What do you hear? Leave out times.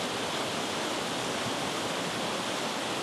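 Waterfall pouring over a stone wall into still water.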